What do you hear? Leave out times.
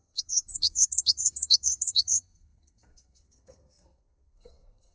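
Cinereous tit (gelatik batu) singing loudly in four bouts of sharp, high, repeated notes, each note dropping in pitch.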